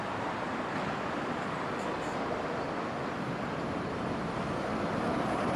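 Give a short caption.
Škoda 15T ForCity low-floor tram running past close by.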